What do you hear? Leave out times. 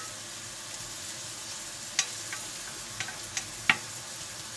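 Button mushrooms and onions sizzling steadily in a frying pan on low heat, with a spatula clicking against the pan several times as they are stirred.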